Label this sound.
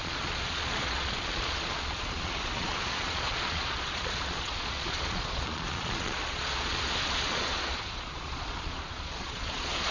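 ocean waves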